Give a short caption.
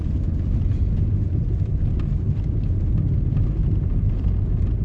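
Cabin noise of an Alfa Romeo Spider V6 driving on a snowy road with snow chains fitted: a steady low engine and road rumble.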